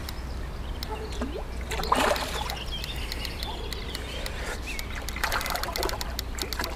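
A small hooked common carp splashing faintly at the surface as it is played in close to the bank, with a few brief splashes.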